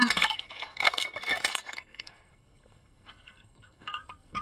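Metal camp coffee-kit cookware clinking and clanking as it is handled, with two loud rattling clusters of ringing clanks in the first two seconds, then a few lighter clinks near the end.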